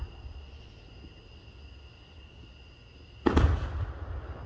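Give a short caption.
Aerial fireworks shells bursting overhead.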